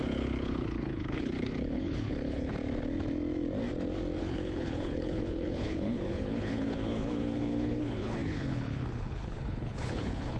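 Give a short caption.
Kawasaki 450 four-stroke single-cylinder dirt bike engine running under load with the throttle rising and falling.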